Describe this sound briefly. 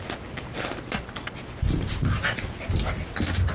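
Golden retriever–Labrador mix puppy panting and scuffling as it paws at a mirror.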